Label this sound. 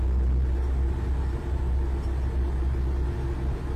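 train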